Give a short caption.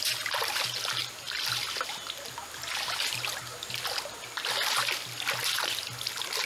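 Bare feet wading and splashing through a shallow, rocky stream, with irregular splashes over the trickle of the flowing water.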